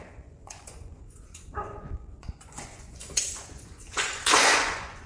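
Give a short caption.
Plastic wrap around packs of drawer slides rustling and crinkling as they are handled and pulled apart, in several short bursts.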